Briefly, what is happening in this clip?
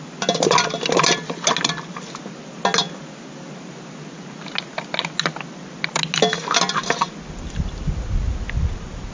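Steamed mussels being ladled with a metal slotted spoon from a stainless steel pot onto a plate.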